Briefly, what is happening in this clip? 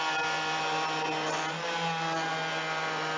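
Dremel Multi-Max oscillating multi-tool running as it slowly cuts into a round log, a steady buzz.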